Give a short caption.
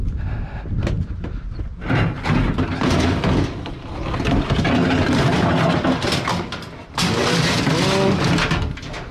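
Repeated knocks, thunks and clattering of bulky discarded household items, such as appliances, being handled and loaded.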